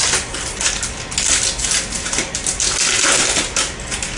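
Foil wrapper of a Panini Prizm football card pack crinkling and tearing as it is ripped open by hand, with louder crackles about one and a half and three seconds in.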